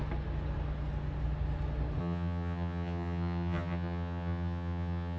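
Steady low mechanical hum with a rumbling noise underneath and a couple of faint clicks.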